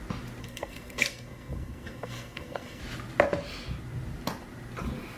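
Takeout food and its packaging handled at a table while eating: scattered soft rustles and clicks, with a sharper click a little under three and a half seconds in, over a faint steady hum.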